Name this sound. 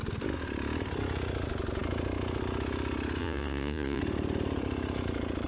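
motorcycle engine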